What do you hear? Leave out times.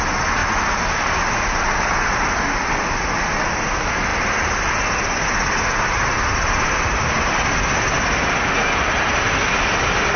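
Boeing 787-8 Dreamliner's GEnx-1B turbofan engines on landing approach.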